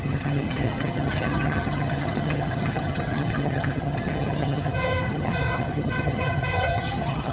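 Busy street-parade din of crowd voices and passing vehicles; a little past four and a half seconds in, a vehicle horn gives a quick run of about five or six short toots over two seconds.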